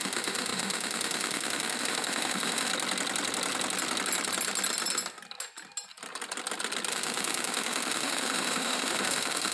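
Domestic sewing machine stitching a seam through cotton fabric, a rapid, even ticking of the needle. It runs in two stretches with a short stop a little past halfway.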